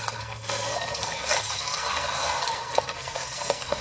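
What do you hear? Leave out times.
Peeled hard-boiled eggs frying in hot oil in a steel pan.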